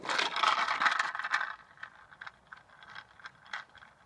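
Riderless longboard's urethane wheels rolling on concrete after a push: a loud rolling rumble-hiss for about a second and a half that then drops away as the board rolls off, leaving scattered light ticks.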